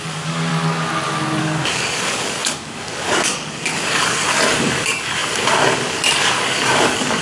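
Chicken pieces sizzling in hot oil in a metal karahi as whole tomatoes go in, with several sharp clinks of a metal spoon against the pan.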